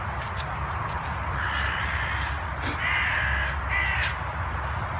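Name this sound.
bird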